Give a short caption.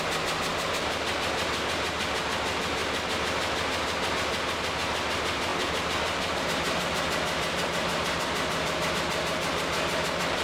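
1932 Pythagoras-Drott hot bulb engine running steadily on diesel with a loud, fast, even beat and mechanical clatter, without its generator load.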